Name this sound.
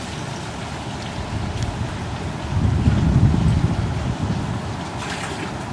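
footsteps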